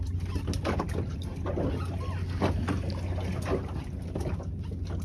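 Steady low rumble of wind and sea around a small open fishing boat, with scattered small knocks and clicks.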